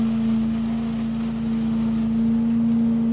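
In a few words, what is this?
leaf vacuum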